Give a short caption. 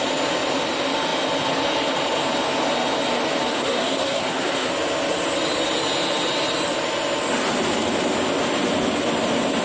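Automatic brush satin-finishing machine running with a steady whirring hiss.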